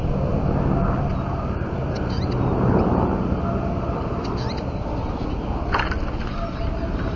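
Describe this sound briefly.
Low, swelling wind rush on the microphone.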